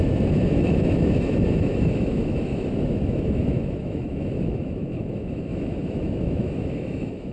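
Airflow buffeting a camera microphone on a paraglider in flight: a steady low rumbling rush that eases a little, then cuts off to silence about seven seconds in.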